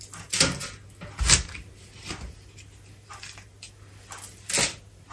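Plastic star cookie cutter being pressed through stiff cinnamon-star dough and set against the board: four soft knocks and taps, the loudest about a second in.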